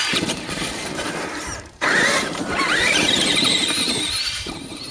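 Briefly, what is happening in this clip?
Traxxas Summit RC truck's electric motor and drivetrain whining high, the pitch rising and falling with the throttle.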